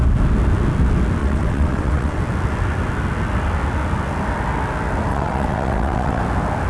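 An Airbus A330's Rolls-Royce Trent 700 jet engines rumble as the airliner slows on its landing rollout. The low rumble fades away steadily as the aircraft decelerates down the runway.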